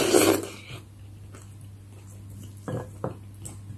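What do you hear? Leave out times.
A person chewing and eating pork and rice, with small mouth clicks and light clicks and knocks throughout.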